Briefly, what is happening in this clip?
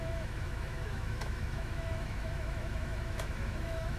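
Hyundai Starex van engine idling in Park.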